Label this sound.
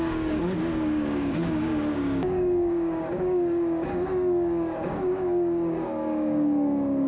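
race car engine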